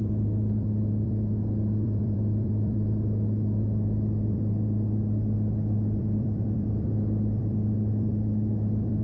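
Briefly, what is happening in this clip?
A de Havilland Otter floatplane's engine and propeller droning steadily in cruising flight, heard inside the cabin.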